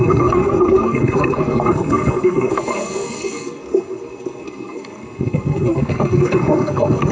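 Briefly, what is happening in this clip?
Scuba diver breathing through a regulator underwater, about three breaths: each a short hiss of air drawn through the regulator and a long rush of exhaled bubbles.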